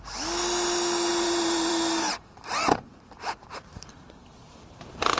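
Cordless drill/driver driving a screw into the new base trim of a porch column. The motor spins up, runs at a steady pitch for about two seconds and stops, then gives a short rising whine about two and a half seconds in.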